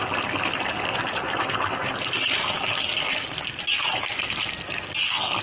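A watery curry bubbling in an iron kadai with a steady hiss. In the second half come three short wet splashes, about a second and a half apart, as fried prawns are dropped in and stirred through the liquid.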